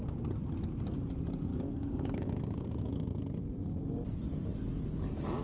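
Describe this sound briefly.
Motorcycle engine running steadily while riding, with a constant rush of road and wind noise.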